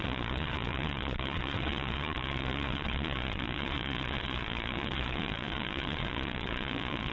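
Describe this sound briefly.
Small racing engine of a caged oval kart heard from on board, running hard at a nearly steady pitch, with a rushing noise over it.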